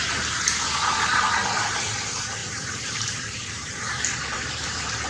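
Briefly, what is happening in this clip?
Steady outdoor background hiss.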